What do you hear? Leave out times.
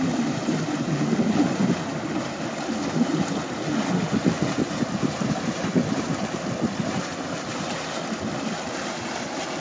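A Sealine SC35 motor cruiser's engines running at low speed, its propellers churning the water at the stern while it manoeuvres slowly into a berth.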